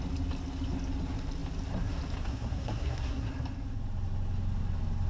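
Boat's outboard motor running steadily at low speed, its hum growing louder in the second half, with a couple of light knocks.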